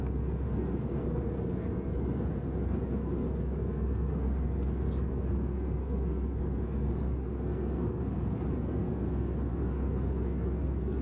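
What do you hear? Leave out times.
Steady low cabin drone inside an Airbus A319 in flight, the noise of the engines and airflow, with a few faint paper rustles and clicks as menu pages are turned.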